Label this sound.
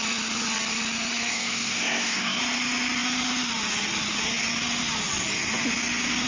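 angle grinder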